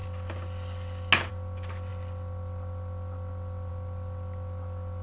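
Steady low electrical hum throughout. Over it, two sharp clicks, a softer one at the start and a louder one about a second in, with faint rustling between: stone sinkers and their plastic packaging being handled by hand.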